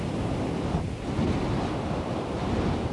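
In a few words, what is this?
rushing noise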